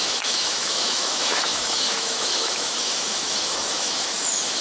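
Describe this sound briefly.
A steady high-pitched insect chorus.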